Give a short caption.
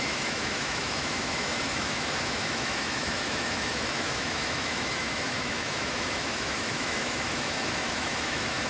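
Rolls-Royce/Snecma Olympus 593 turbojet, Concorde's engine, running steadily: a loud, even jet rush with a high whine that wavers a little in pitch.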